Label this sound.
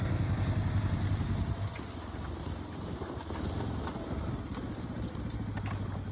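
ATV engine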